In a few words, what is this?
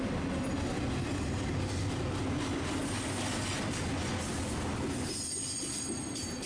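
freight train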